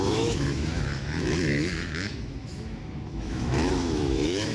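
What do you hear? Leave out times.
Motocross bikes racing on the track, their engines revving up and dropping back again and again as riders open and shut the throttle, over a steady low rumble of other bikes.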